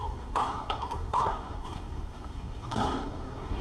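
Items being rummaged through in a clear plastic storage tote: a few sharp knocks and clatters of objects against each other and the plastic, with light rustling between them.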